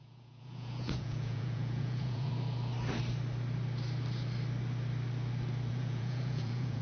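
A steady low hum with a faint hiss over it, starting about half a second in, with a single sharp click just after it starts.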